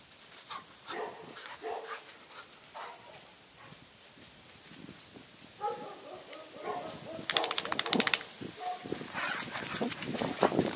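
A Staffordshire terrier and a bull terrier puppy at play, making short, scattered dog sounds. Near the end there is louder scuffling and rustling.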